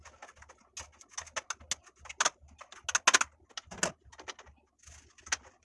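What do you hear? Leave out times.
Irregular metallic clicks and taps of an aluminium flan mould in a clamp holder, knocking against the gas burner grate as it is swirled while sugar melts into caramel.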